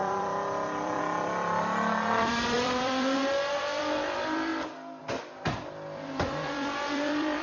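Nissan GT-R R35 Nismo's twin-turbo 3.8-litre V6, with its modified stock exhaust, pulling on a chassis dyno, the pitch climbing steadily for about five seconds. About four and a half seconds in there is a short dip where the pitch falls, with two sharp cracks from the exhaust, and then it climbs again.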